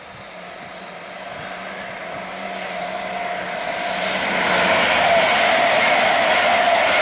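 Two coupled Class 805 Hitachi bi-mode trains approaching at speed and passing close by. A rising rush of wheels and air grows loud about four and a half seconds in and then holds steady, with a steady whine running through it.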